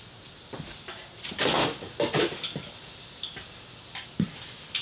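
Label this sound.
objects handled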